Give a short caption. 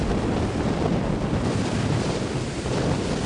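Ocean surf breaking and washing over rocks, with wind buffeting the microphone.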